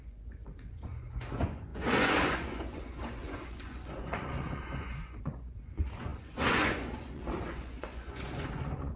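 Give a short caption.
Hands scooping gritty granular bonsai soil from a plastic tub and sprinkling it into a bonsai pot.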